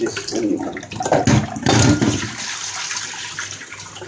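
Rinse water sloshing in a stainless-steel saucepan of red lentils, with two loud sudden splashes about one and a half seconds in, then the cloudy rinse water being poured off into the sink.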